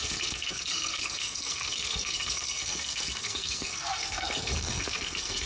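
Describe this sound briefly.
Cooking oil heating in a lidded electric rice cooker pot: a steady hiss with fine, fast crackling as the oil gets hot.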